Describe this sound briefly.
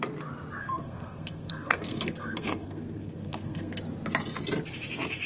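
Wooden spoon knocking and scraping in a clay pan as boiled eggs are scooped out and dropped into a clay pot of water, a series of light clinks and small splashes.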